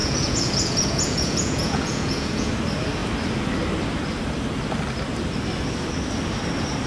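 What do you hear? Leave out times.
Outdoor ambience with a high, rapid insect trill in two long spells.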